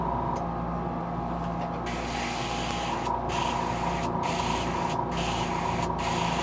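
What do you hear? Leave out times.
Airbrush spraying paint onto a fishing lure in hissing bursts.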